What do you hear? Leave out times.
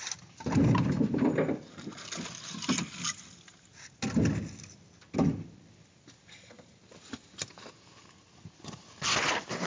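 Split firewood logs being handled and tossed onto a pile: a series of irregular dull thunks and knocks.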